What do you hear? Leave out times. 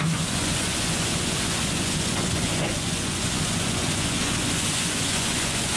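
Steady rush and splash of water pouring from a fishing boat's hull outlets into the harbour, over a steady low hum.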